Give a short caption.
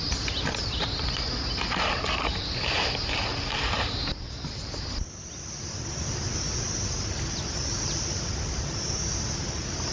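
A steady high-pitched chorus of insects chirping and trilling.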